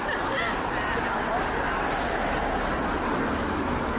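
Crowd chatter: many voices talking at once in the street, with road traffic noise underneath.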